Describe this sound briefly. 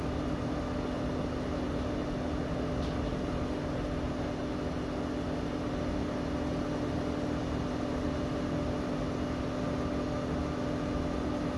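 Volvo B7TL bus's six-cylinder diesel engine running steadily, heard from inside the saloon, with the loud, constant whine of its engine cooling fan over the low drone.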